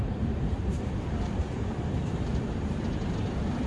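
Steady rumble of a moving passenger train, heard from its open coach doorway as it rolls along a platform.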